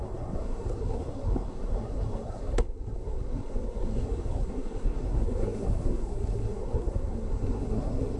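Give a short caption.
1994 Honda ST1100's V4 engine running at a steady cruise while riding, under heavy wind rumble on the microphone.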